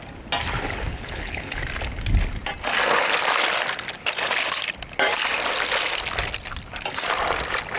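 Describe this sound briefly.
Mussels sizzling and hissing in a hot steel cauldron over a wood fire, in bursts, with the shells clinking against each other and the pan.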